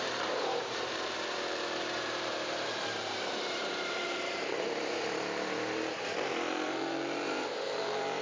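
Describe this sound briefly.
Sportbike engine revving up and down repeatedly, its pitch rising and falling, while the bike is held up on its rear wheel by a wheelie-simulator rig.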